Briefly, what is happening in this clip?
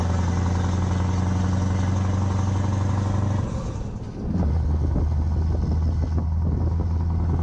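Scania R500's V8 diesel with straight open exhaust pipes, running under load as heard inside the cab. The deep engine note dips briefly at several gear changes.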